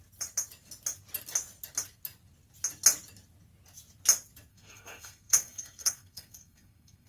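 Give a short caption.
Irregular light clicks and small rattles of chandelier parts being handled as wire is fed through a socket cup and the cup is set on the arm.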